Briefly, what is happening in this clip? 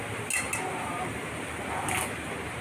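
Metal spoon clinking and scraping against an aluminium kadhai as watermelon rind pieces are handled in boiling sugar syrup: repeated sharp clinks in small clusters.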